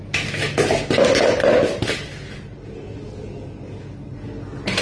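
A pink plastic mixing bowl being knocked and handled to empty out the last of the meringue: a quick run of knocks and scrapes for about two seconds, then one more knock near the end.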